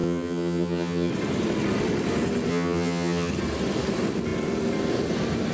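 Several old motorcycle engines running steadily together, their exhaust notes overlapping.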